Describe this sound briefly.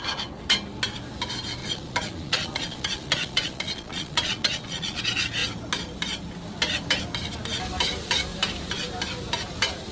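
Metal spatula scraping and clattering rapidly on a large flat iron griddle as it turns a heap of noodles, with a frying sizzle underneath.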